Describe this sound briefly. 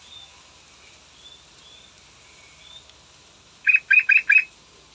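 Yellow-vented bulbul (trucukan) singing in short bursts of quick notes.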